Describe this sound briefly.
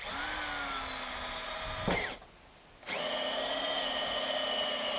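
Cordless drill boring a hole for a parking sensor through a car's plastic rear bumper. Two brief trigger blips come first.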